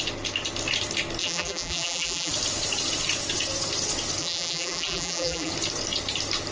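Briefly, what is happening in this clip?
Batter-coated mushroom and chicken balls deep-frying in hot oil in a kadai: a steady sizzle with dense fine crackling, over a faint low hum.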